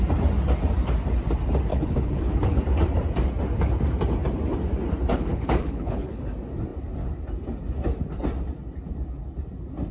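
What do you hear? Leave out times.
Greater Anglia Stadler FLIRT bi-mode multiple unit pulling away and accelerating past.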